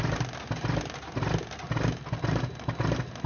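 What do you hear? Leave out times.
A 2007 Mack truck's diesel engine on a cold start.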